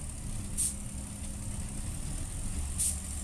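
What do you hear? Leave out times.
TCV Karat city bus engine running under way, heard from inside the cabin, its low drone stepping up and down in pitch several times; the uploader calls its sound extremely faulty.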